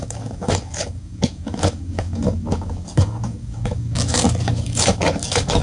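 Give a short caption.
Lego set packaging being opened by hand.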